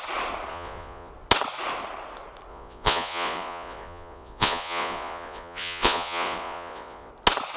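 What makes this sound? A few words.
pistol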